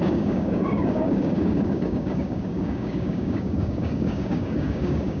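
Freight cars rolling past close by: a continuous rumble of steel wheels on the rails, with clickety-clack over the rail joints.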